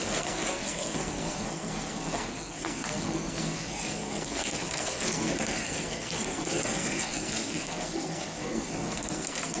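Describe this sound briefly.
Small aquarium pebbles being spread over the potting mix of a potted plant, with occasional light clicks of stone. A dove coos in the background over a steady high hiss.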